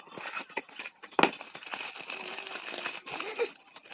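Honeycomb-cut kraft paper packing wrap being pulled open and crumpled by hand, a dense crinkling and rustling with one sharp crackle about one and a half seconds in.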